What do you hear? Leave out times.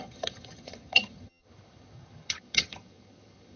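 Slime being squeezed and kneaded by hand: dense wet crackling and popping.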